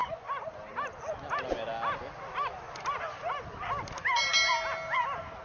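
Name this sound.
dog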